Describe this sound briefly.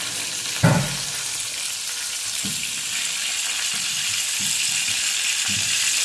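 Fish steaks pan-frying in oil, a steady sizzle.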